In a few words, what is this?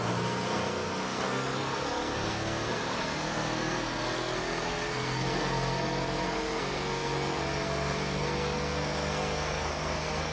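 car engine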